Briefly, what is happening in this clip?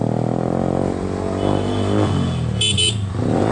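A Yamaha R15M's single-cylinder engine with a full aftermarket exhaust running under way.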